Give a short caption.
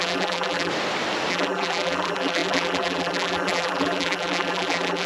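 A brook swollen with snowmelt and rain, rushing in a steady, loud wash of water.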